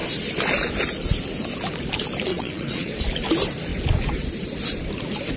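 Water dripping and pattering from a wet cast net full of catch as it is held up and lowered to the ground, with irregular short splashy patters. A steady rush of flowing water lies underneath.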